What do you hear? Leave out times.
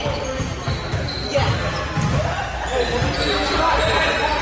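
Basketball game in a gym: the ball dribbling and bouncing on the hardwood floor, sneakers squeaking and players calling out, echoing in the large hall.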